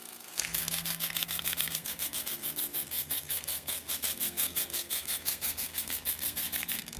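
Fast, even rubbing strokes, about six a second, then a short hiss near the end.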